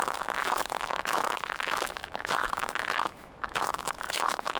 Middelkerke, Belgique - Solen shells
During the low tide on a vast sandy beach, walking on shells. There's a small mountain of solen shells, called in french "knives".